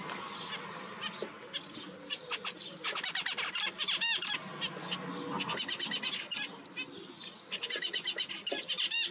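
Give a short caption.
Zebra finches calling.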